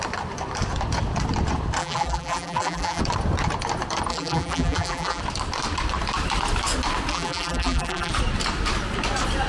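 Hooves of a pair of carriage horses clip-clopping at a walk on the pavement, a steady run of sharp hoofbeats.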